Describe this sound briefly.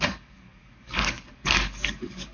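Ballpoint pen scratching on a paper sheet as a tick mark is drawn, with the paper rustling and being handled: a run of short, uneven scratchy rustles.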